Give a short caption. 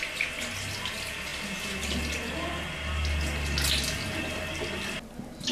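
Water running from a bathroom sink tap into the basin, with hands moving under the stream.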